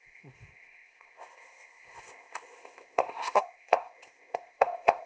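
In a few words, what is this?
mortar and pestle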